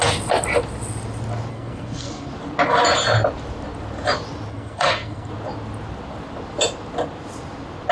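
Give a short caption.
Steel pieces being handled on a steel welding table: square bar stock and a bar clamp set down and knocked into place.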